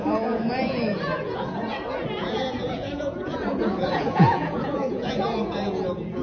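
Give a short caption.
Overlapping chatter of several people talking at once in a large hall, with no single voice standing out.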